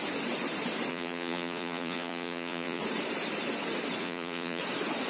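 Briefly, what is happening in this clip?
Steady rush of flowing river water, an even hiss with no breaks or distinct events.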